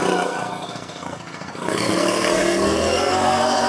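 Honda GX25 four-stroke brush-cutter engine running just after starting. About half a second in it drops back to a lower, quieter idle. Near the two-second mark it picks up again, and its pitch climbs as it revs up.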